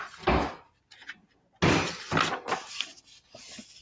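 Paper rustling as the pages of a picture book are turned and handled. It comes in two bursts: a short one at the start and a longer one about two seconds in.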